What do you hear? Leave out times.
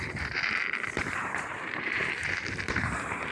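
Aerial fireworks exploding.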